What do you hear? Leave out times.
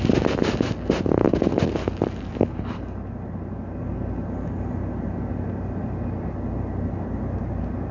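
Handling noise from a phone filming against a plastic container.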